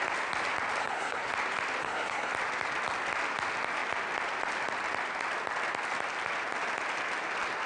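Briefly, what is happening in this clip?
Audience applauding.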